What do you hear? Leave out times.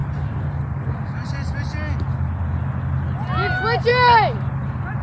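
Distant shouting from players on a soccer pitch.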